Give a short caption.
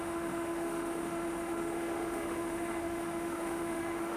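D51Y-1000 ring rolling machine running as it rolls a ring.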